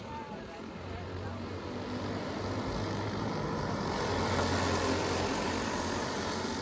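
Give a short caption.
A field of racing kart engines running on a dirt oval.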